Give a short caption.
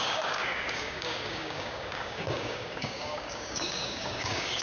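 Celluloid/plastic table tennis ball clicking off bats and the table.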